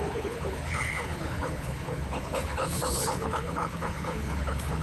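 Chocolate Labrador panting, a fast run of short breaths several a second.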